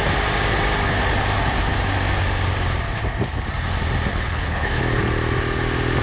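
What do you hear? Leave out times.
BMW F800GS parallel-twin motorcycle engine running on the move, with steady wind noise. Its pitch rises several times as the bike accelerates, with short dips in between.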